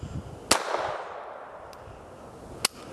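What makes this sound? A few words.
pistol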